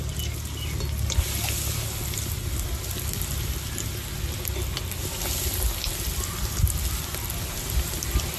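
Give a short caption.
Breaded egg lollipops deep-frying in hot oil in an aluminium karahi: a steady bubbling sizzle, with a few light clicks, over a low rumble.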